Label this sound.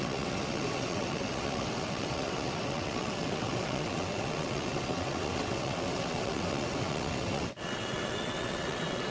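jet engine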